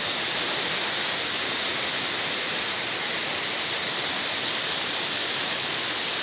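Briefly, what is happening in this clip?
Steady rush of water from the Machay waterfall and the whitewater rapids in the rocky river below it, a loud, even roar.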